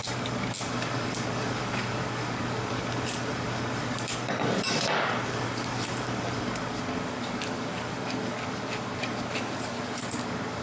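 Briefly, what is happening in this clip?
Light metal clinks and clicks of a homemade bolt-and-washer puller, its nut, washers and sleeve, being worked against the oil pump body of a Laycock D-type overdrive.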